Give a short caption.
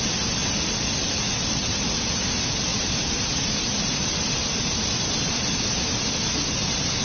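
Rushing water of a rocky stream and small waterfalls, a steady full rush.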